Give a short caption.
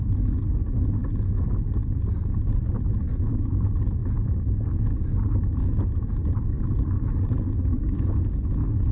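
Steady low rumble of wind buffeting a cyclist's action-camera microphone and of the bicycle rolling over rough grass, with small clicks and rattles from bumps in the ground.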